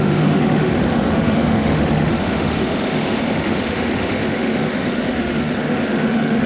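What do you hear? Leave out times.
Norfolk Southern diesel-electric locomotives' engines running with a steady, low drone.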